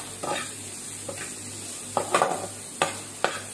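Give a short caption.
Sliced tomatoes, carrots, onion and pepper sizzling in a frying pan while being stirred for a chicken sauce.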